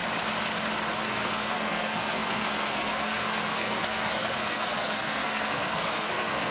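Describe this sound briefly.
Massey Ferguson Beta 7260 combine harvester running while harvesting corn.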